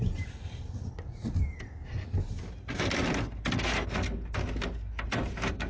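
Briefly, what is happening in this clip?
A microfibre cloth wiping and rubbing the plastic blades and housing of a campervan roof vent fan.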